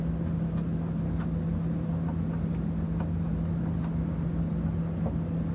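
A steady low hum with one constant tone, under a few faint light clicks of a steel flange nut being spun onto a U-bolt by hand.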